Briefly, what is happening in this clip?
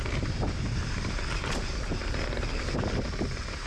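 Wind buffeting the camera microphone at speed on a mountain-bike descent, with the Santa Cruz Megatower's tyres rolling over dirt and the bike rattling and knocking over rough ground.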